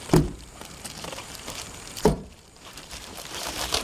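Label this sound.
roof insulation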